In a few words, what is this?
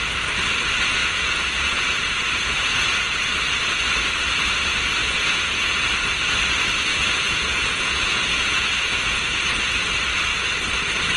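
car wind noise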